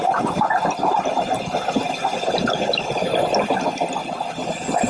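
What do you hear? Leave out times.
Underwater sound picked up by a diver's camera: steady watery hiss.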